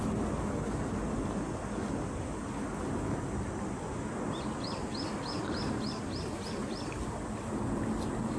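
Steady outdoor background noise, over which a bird gives a quick run of about nine short, rising chirps, around three or four a second, starting about four and a half seconds in.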